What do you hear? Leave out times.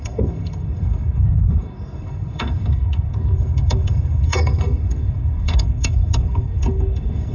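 Sharp metal clicks and clinks of an open-end spanner working on a diesel fuel injection pump's throttle linkage fittings: a handful of separate strikes.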